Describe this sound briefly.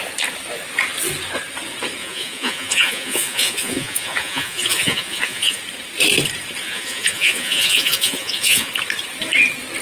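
Eating by hand: fingers squeezing and mixing water-soaked rice (pakhala) in a steel bowl.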